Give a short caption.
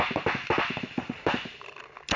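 Paintball markers firing in rapid strings of sharp pops, the nearest a Planet Eclipse Ego LV1 electropneumatic marker.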